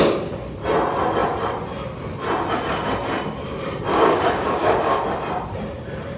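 A man breathing hard and rasping while throwing straight punches in guard, winded near the end of a high-intensity interval. His breaths come in soft swells about every second and a half, with a sharp exhaled hiss just after the start, over a light rustle of clothing and feet.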